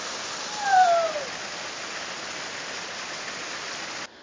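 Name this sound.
rain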